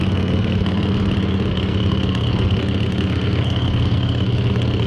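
1976 Harley-Davidson Ironhead Sportster's air-cooled V-twin idling steadily through its exhaust. The owner suspects a small air leak at the carburetor and possibly a timing issue.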